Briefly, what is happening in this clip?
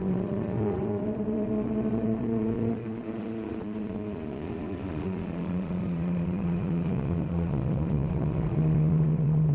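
Citroën Saxo VTS's four-cylinder engine, heard from inside the cabin, driven hard on track, its pitch rising and falling with the revs.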